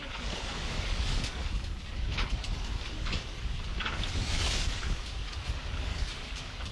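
Wind buffeting the microphone on a sailboat under way, with water rushing and splashing along the hull; a louder hiss of spray about halfway through.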